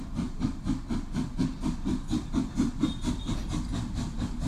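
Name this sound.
train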